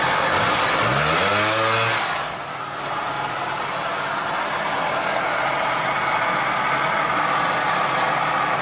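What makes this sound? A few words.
ATV engine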